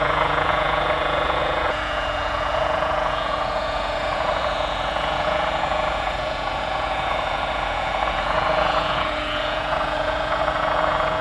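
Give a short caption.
Homemade DC motor built from screws, running on a 12 V lead-acid battery.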